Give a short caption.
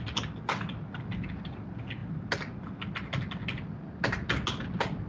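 Typing on a computer keyboard.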